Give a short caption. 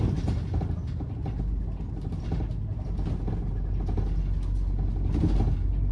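City bus engine heard from inside the cabin while the bus drives along, a low drone that shifts in pitch as it speeds up and eases off. Frequent rattles and knocks from the cabin run through it.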